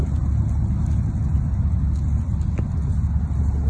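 Steady low outdoor rumble with one faint click about three seconds in.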